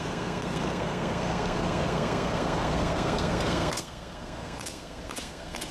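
A heavy-equipment engine running: a steady low hum under a noisy haze that swells and then cuts off abruptly about three and a half seconds in. Four sharp clicks follow in the last two seconds.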